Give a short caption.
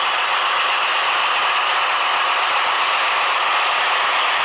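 Model train running along the track: a steady, unbroken mechanical rattle of wheels and gear drive.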